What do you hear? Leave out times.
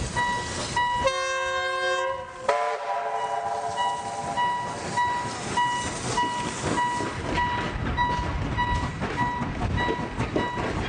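SY-class 2-8-2 steam locomotive working a passenger train over a level crossing.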